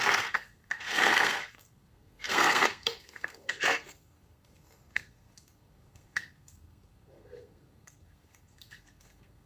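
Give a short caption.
Scraping and rubbing handling noise as the opened drill housing is moved and turned by hand.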